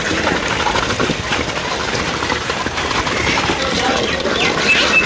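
Several ducks dabbling at feed in a metal bowl: a rapid, steady clatter of bills against the bowl as they eat.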